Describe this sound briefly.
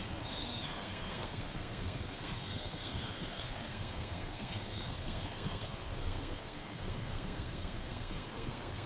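Steady, high-pitched chorus of summer insects.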